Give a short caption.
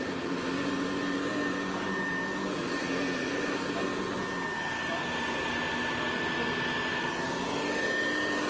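Hoover Deluxe Model 66 upright vacuum cleaner running while pushed across a tiled floor.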